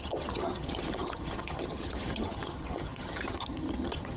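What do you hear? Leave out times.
Close-miked chewing of a mouthful of homemade sushi roll.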